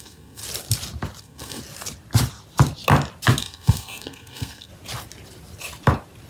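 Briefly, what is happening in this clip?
Satin ribbon rustling and crinkling as hands pull and shape the loops of a bow.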